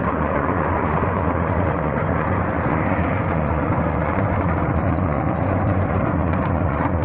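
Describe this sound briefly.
Bobcat S650 skid-steer loader's diesel engine running hard while its planer attachment mills asphalt: a steady, loud drone of engine and grinding cutter drum.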